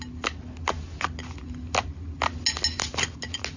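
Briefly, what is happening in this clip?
Hands playing with slime.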